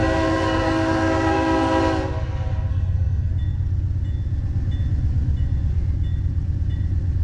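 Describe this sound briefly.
Multi-tone air horn of a CSX GE CW40-8 diesel locomotive leading an intermodal train.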